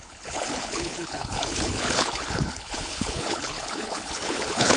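Water sloshing and splashing as legs wade through shallow water in a flooded field, with irregular louder splashes at each stride.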